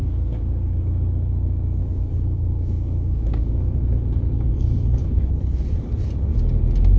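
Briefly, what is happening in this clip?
Low road and engine rumble inside a moving car's cabin, swelling and easing several times.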